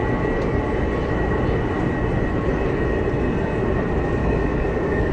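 Inside a medium-capacity steel-wheel, steel-rail metro train car running at speed: a steady rumble of the wheels on the rails, with a thin steady high tone above it.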